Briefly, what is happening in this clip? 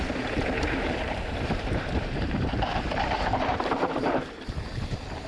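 Wind rushing over the microphone of a mountain bike speeding downhill, mixed with the tyres rolling over hard-packed dirt trail.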